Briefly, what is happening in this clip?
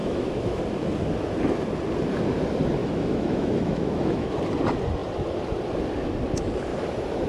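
Ocean surf washing over a rocky shore and into a gully, swelling and easing as the waves come in, with wind buffeting the microphone.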